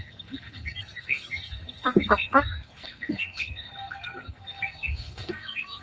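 Poultry calling: many short, high peeps throughout, with a quick run of louder calls about two seconds in.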